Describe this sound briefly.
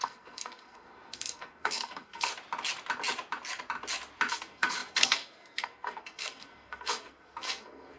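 Ratchet turning out a 10 mm bolt on the cam chain guide atop a motorcycle cylinder head.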